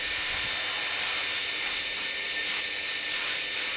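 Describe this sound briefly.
High-velocity dog dryer (pet blower) running steadily: a constant motor whine with a strong rush of air from the hose nozzle.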